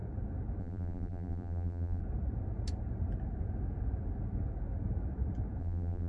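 Steady low rumble of a car heard from inside the cabin, with a sharp faint click about two and a half seconds in and a couple of fainter ticks later.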